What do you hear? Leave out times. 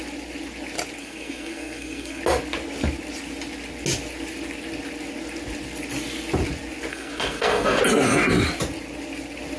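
Metal tongs and a ladle clinking and scraping against ceramic plates and a metal roasting pan as chicken and toast are served and pan juice is ladled out.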